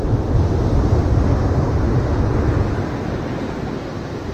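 Ocean surf breaking on a sandy beach: a loud, rushing wave crash that eases into a softer wash over the last second or so, with wind rumbling on the microphone.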